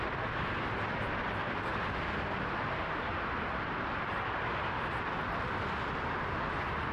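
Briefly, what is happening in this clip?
Steady jet roar of a Boeing 787-9 rolling out on the runway just after touchdown: a constant rushing noise with no distinct tones.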